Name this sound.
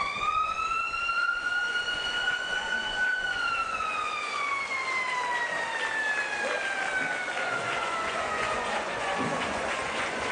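siren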